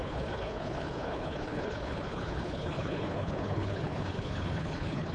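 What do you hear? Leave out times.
Empty covered hopper cars of a freight train passing at speed: a steady rumble and clatter of steel wheels on the rails, with faint wheel squeal at times.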